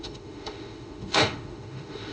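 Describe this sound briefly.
Small screwdriver prying at a plastic trim retaining clip in a car's engine bay: scattered light clicks and scrapes of metal on plastic.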